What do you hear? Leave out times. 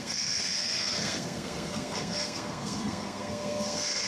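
An automatic facial tissue film bundling machine running with a steady mechanical din.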